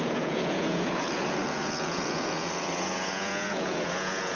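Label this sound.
kart engine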